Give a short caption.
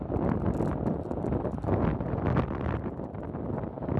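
Wind buffeting the microphone of a camera carried on a moving bicycle, with road noise and scattered knocks and rattles from the bike.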